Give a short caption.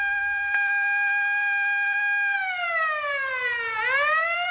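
Federal Signal Model A electromechanical siren sounding a short alert.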